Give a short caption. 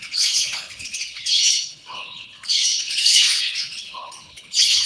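A flock of budgerigars chirping and chattering nonstop while feeding together, with short clicks mixed in among the calls.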